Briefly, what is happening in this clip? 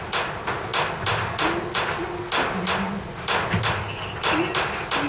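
Insects calling.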